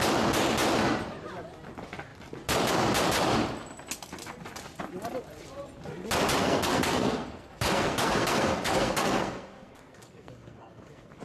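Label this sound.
pistol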